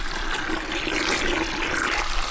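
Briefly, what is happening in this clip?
Plastic buckets and lids knocking and clicking as they are handled, with handfuls of horse feed pellets dropped into a plastic bucket.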